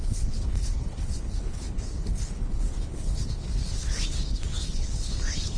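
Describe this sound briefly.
Close-up ASMR hand sounds: palms rubbing and long manicured fingernails scratching in short, soft strokes.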